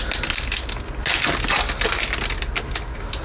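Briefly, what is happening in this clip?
Foil wrapper of a Panini Revolution trading-card pack crinkling and being torn open.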